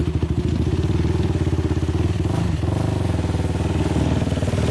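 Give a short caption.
Sport quad (ATV) engine running and revving as the quad is ridden through creek water.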